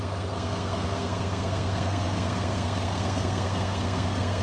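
L5P Duramax 6.6-litre V8 turbo-diesel engine idling steadily.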